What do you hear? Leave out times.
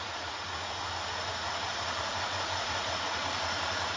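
Alfa Romeo Montreal's 2.6-litre V8, running with its intake trumpets exposed.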